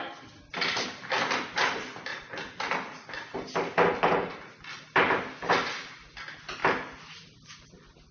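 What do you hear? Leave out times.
Pool balls clacking against one another as they are gathered and packed into the rack for 9-ball.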